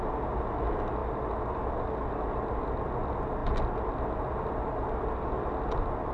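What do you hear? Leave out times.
A car driving at steady speed on asphalt, heard from inside the cabin: a continuous even rumble of tyre and engine noise.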